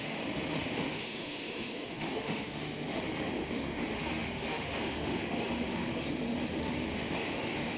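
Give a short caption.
Indian Railways train running past, a loud steady rumble and clatter of wheels on the rails.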